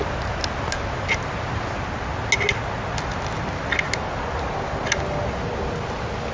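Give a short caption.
Flint struck with a C-shaped fire steel: about fifteen sharp metallic clicks at uneven intervals, several in quick pairs, over a steady low hiss.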